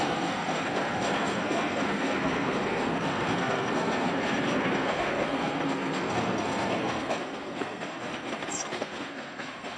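Vintage passenger coaches rolling past close by, their wheels clattering over rail joints and points in a steady clickety-clack. The sound fades from about seven and a half seconds in as the last coach draws away.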